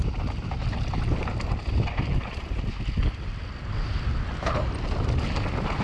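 Wind buffeting a helmet-mounted camera's microphone over the rumble of mountain bike tyres on a dusty, stony dirt track, with a few short knocks and rattles from the bike.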